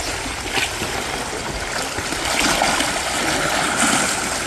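Small waves lapping and washing against shoreline rocks on a calm sea, a low, even wash of water.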